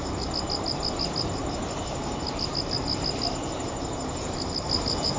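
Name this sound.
insect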